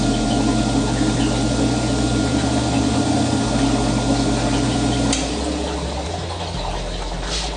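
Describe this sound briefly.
Gryphon diamond wet band saw running wet, with a steady motor hum and the water-fed blade. It is test-running after new blade guides, a new top-wheel rubber band and new sponges were fitted.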